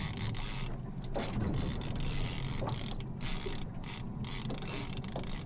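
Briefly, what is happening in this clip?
Fishing reel being wound against a heavy fish, its gears and ratchet giving a fast, uneven clicking, over a steady low rumble.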